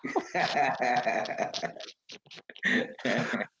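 A man laughing in breathy bursts, with a short pause about two seconds in before a further burst of laughter.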